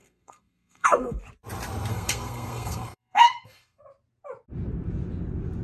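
A dog giving a quick falling whine about a second in and a short, loud high yelp about halfway through, between stretches of steady background noise.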